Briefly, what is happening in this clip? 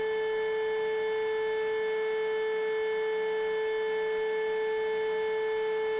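E57 electric motor siren (400 V three-phase) starting up.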